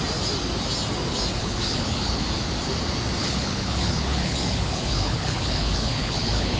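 Cicada singing at close range: a high, rasping buzz that pulses a few times a second and grows stronger near the end, over a low background rumble.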